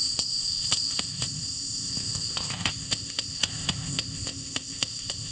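Steady high-pitched trill of a cricket and insect chorus, with a run of evenly spaced sharp clicks, about three or four a second.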